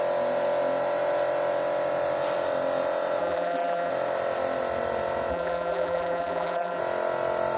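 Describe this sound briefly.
Toyota pickup's petrol engine running steadily with a buzzy whine while carbon cleaner is fed into it from a canister through a hose.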